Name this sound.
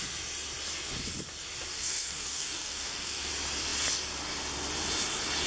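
wind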